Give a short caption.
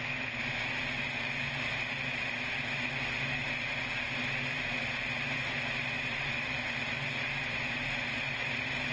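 Floatplane engine and propeller droning steadily in cruise, with airflow rushing past an outside-mounted camera.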